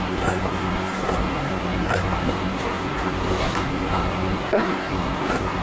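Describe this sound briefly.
Scissors snipping through cloth on a cutting table, a short click at each close of the blades at an irregular pace. Under it runs a steady mechanical hum with several fixed tones.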